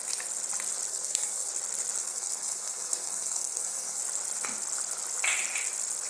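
Tomato pizza sauce simmering in a pan with a lump of butter melting in it: a steady high sizzling hiss, with a few soft pops toward the end and a sharper click just at the end.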